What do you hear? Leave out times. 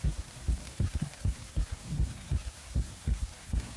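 A human heartbeat recorded close at the chest: a quick, even rhythm of low thuds, each beat carrying three sounds (a third heart sound).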